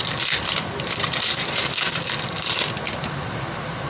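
Trading-card pack and cards being handled: a quick run of crinkling, papery rustles from the wrapper and cards that stops about three seconds in.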